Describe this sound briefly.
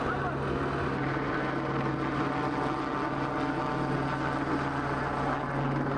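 A loud, steady engine drone with a constant low hum.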